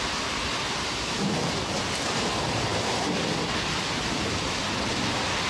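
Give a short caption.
Fire hose water stream spraying onto a burning truck: a steady rushing hiss of water and fire with water splashing on the wet concrete.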